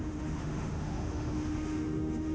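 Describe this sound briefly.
BMW R nineT's air/oil-cooled boxer twin running through an Akrapovič full exhaust at a steady highway cruise. The engine note eases up and down slightly, with brief dips a few times, under a steady rush of wind.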